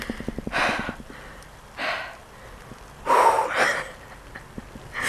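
A woman breathing hard, about four heavy breaths roughly a second apart, as she catches her breath and shakes with excitement. Light clicks in the first second.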